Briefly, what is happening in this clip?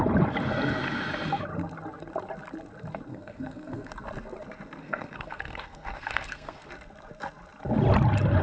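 Scuba diver breathing through a regulator underwater.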